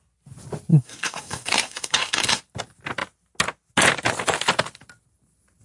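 Stiff paper rustling and crinkling in irregular bursts as a large yellow paper envelope is handled, with a short break about two and a half seconds in; it stops a second or so before the end.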